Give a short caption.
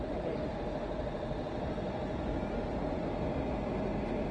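Busy exhibition-hall din: steady crowd chatter mixed with a machine-like drone and a constant hum.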